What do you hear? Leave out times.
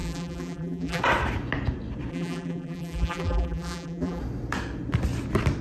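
Hands handling a plastic phone case and sticker sheets on a tabletop. Scattered small taps, clicks and paper rustles.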